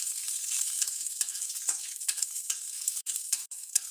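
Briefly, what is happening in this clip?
Cashews roasting in hot oil in a stainless steel kadhai: a steady sizzle, with a spatula stirring and scraping against the pan in many short clicks.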